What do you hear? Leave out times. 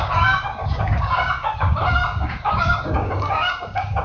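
Chickens clucking, a steady run of short repeated calls.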